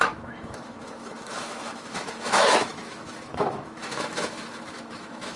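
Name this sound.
metal tray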